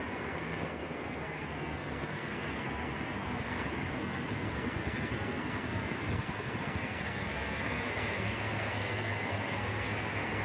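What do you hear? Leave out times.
Outdoor road ambience.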